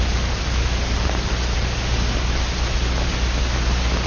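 Steady hiss and low hum of an old film soundtrack, with one faint tick about a second in.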